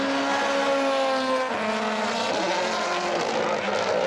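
Mini Countryman JCW rally car engine at full throttle, its pitch rising through a gear, then a sharp drop at a gearshift about one and a half seconds in, and it pulls again.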